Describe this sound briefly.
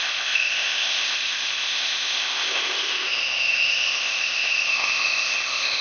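Akaido cordless brushless angle grinder driving a chainsaw attachment, starting abruptly and sawing into a log, its high whine wavering in pitch as the chain bites into the wood.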